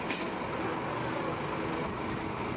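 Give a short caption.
Fire engines running in the street, a steady loud rumbling noise.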